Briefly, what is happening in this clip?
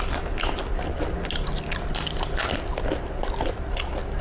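A person eating close to the microphone: chewing and crunching food, with many short crisp clicks and crackles.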